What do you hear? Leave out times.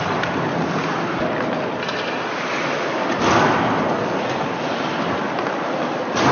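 Ice hockey skates carving and scraping across rink ice, swelling into louder scrapes a few times, with now and then a sharp click.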